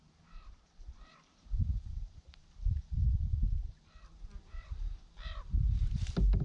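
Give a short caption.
A bird calls in two runs of three short, evenly spaced notes. Loud low rumbling noise comes in three bursts.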